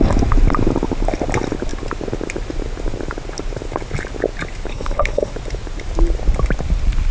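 Water churning and bubbling heard from beneath the surface, muffled, with a low rumble and scattered irregular clicks and pops as a hand moves a fish through the water.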